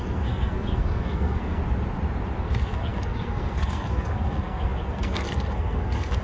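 Steady low wind rumble on the microphone, with faint water splashing and sloshing from a hooked fish struggling at the surface, and a few brief crackles.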